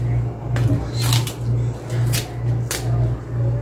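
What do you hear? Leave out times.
Taro stems being peeled by hand, the fibrous skin stripped off in several short tearing rasps, over a steady low hum.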